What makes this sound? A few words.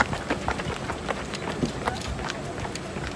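footsteps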